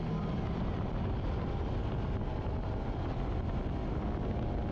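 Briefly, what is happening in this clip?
Quad bike (ATV) engine running steadily as it rides along a sandy dirt trail, with a constant rush of noise and an engine note that shifts slightly in pitch.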